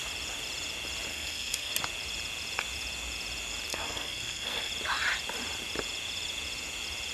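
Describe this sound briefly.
Steady high, pulsing trill of night insects such as crickets.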